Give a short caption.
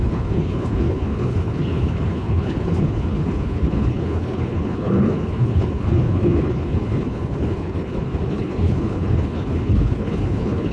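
New York City subway car (an R188 on the 7 line) running between stations, heard from inside the car. The wheels on the rails make a steady low rumble.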